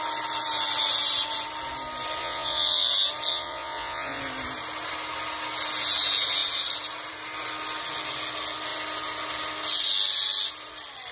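A cordless cut-off tool (compact grinder) starts up and runs at speed with a steady whine, hissing sharply several times as the disc cuts into the steel fence wire. It winds down just before the end.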